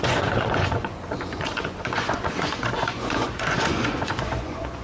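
Irregular metallic clicks and clatter of hand tools being worked on the car's front suspension.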